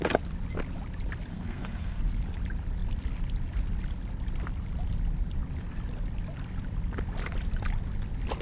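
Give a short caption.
Steady low wind rumble on the microphone over small waves lapping at a rocky lakeshore.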